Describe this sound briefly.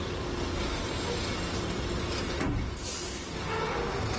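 D. H. Morgan steel roller coaster train rolling slowly over the final stretch of track: a steady low rumble of the wheels on the steel rails.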